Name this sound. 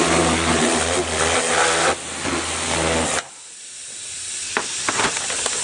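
engine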